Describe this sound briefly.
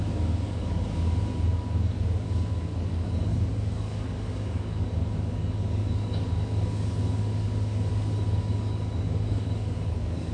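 A pilot boat's engines running steadily at speed: a constant low drone, with the rush of the churning wake over it.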